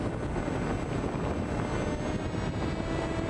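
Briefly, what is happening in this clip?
Skywalker FPV plane's electric motor and propeller whining steadily under a constant rush of wind, heard from the onboard camera.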